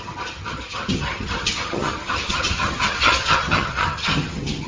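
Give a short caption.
Rhodesian ridgeback/pit bull mix panting in quick, steady breaths as he walks on the leash, in the over-excited state he is being trained out of, with light clicks from his claws on the hard floor.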